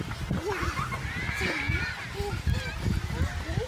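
Young children's voices, short babbling and squealing calls that rise and fall in pitch, with one higher drawn-out squeal near the middle. Several low thumps, likely from footsteps on the metal playground stairs, are mixed in.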